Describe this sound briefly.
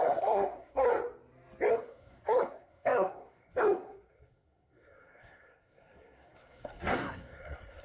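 American Staffordshire terrier barking.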